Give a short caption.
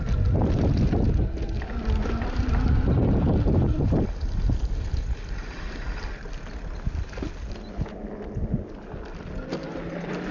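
Riding noise on a rough off-road trail.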